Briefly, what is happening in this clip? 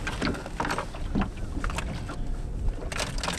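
Knocks and clatter of gear being handled on a bass boat deck as a carpeted storage-compartment lid is lifted open, over a steady rumble of wind and water.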